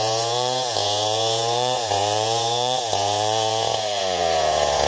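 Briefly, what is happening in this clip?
Stihl 070 two-stroke chainsaw ripping lengthwise through coconut wood.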